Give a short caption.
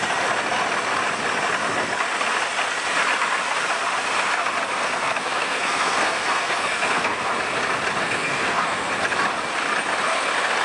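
Steam traction engines rolling past, a steady mechanical clatter of running gear and wheels with no clear beat.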